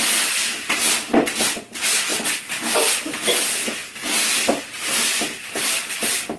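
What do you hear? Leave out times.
Hands stirring trout chow fish-feed pellets through liquid flavoring in a plastic bucket. The pellets scrape against each other and the bucket wall in an uneven, continuous rustling and rubbing made of many short strokes.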